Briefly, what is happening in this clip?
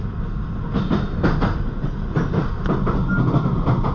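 Local passenger train running, heard from inside the carriage: a steady low rumble of wheels and motors.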